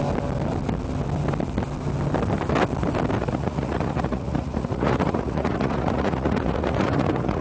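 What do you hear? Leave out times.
A car driving at speed: a steady engine drone under constant road and tyre noise, with wind rushing over the microphone.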